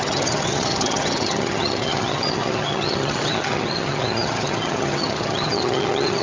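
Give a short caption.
Outdoor ambience of many small birds chirping over a steady rushing background.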